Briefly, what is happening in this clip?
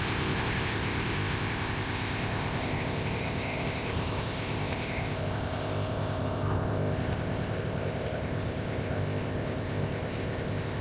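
Riding lawn mower engine running steadily, spewing white smoke; the owner says it runs only a couple of minutes before acting as if it is out of gas and dying.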